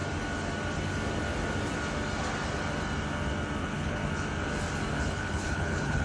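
Ryko Pulse automatic car-wash gantry running: a steady mechanical drone with a thin, steady whine above it.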